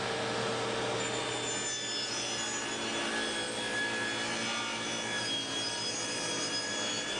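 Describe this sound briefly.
Table saw running and cutting through a glued-up wood block pushed on a sled, a loud, steady sawing noise throughout.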